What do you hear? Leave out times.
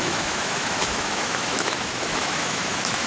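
Steady, even rushing background noise in the forest.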